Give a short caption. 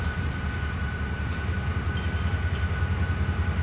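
Diesel locomotive running slowly at the head of a passenger train.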